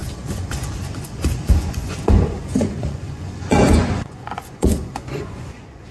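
Kitchen utensils knocking and clinking against a bowl or pan, a few separate knocks with the loudest about three and a half seconds in, over a low steady hum.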